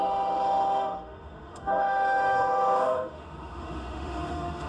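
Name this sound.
train horn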